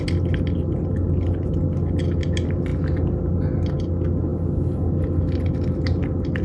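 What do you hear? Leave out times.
A cat crunching dry kibble: scattered small, crisp crunches and clicks in bursts, over a steady low hum.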